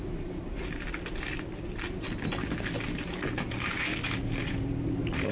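A cat eating fish heads from a plastic-bag-lined tray: irregular small crinkles and crackles, busiest from about half a second in until near the end.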